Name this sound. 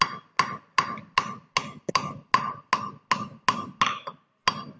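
hammer and chisel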